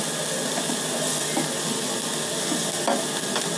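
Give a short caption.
Chopped onion with cumin seeds sizzling steadily in hot mustard oil in a nonstick pan while being stirred, with scattered sharp knocks of the spatula against the pan.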